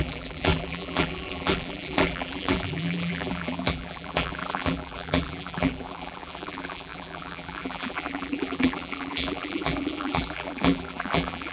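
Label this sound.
hammer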